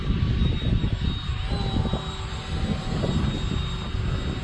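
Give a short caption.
Electric ducted-fan RC jet (E-flite Habu, 70 mm fan) flying overhead.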